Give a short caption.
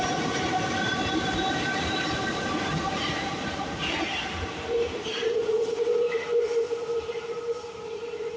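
Paris Métro line 10 train (MF 67 stock) passing through the station on the opposite track without stopping: wheel and rail rumble with a motor whine in several steady tones.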